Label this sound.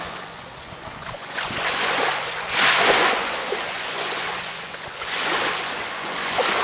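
waves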